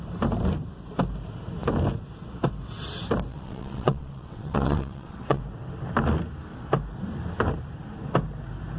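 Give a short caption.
Inside a car on a wet road.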